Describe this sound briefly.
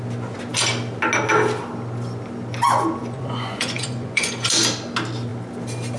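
Steel parts clinking and knocking as an upper control arm, its cross shaft and an angle-iron support are shifted by hand into place in a shop press, with about ten separate clanks spread through.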